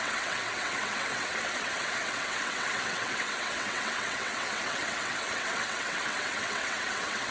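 Small waterfall spilling over a rock ledge into a pool: a steady rush of falling water.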